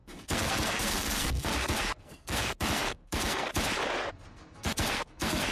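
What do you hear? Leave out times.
Gunfire.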